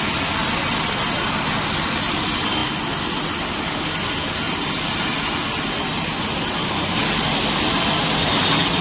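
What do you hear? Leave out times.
Steady machinery noise from a running corn-puff snack extrusion production line.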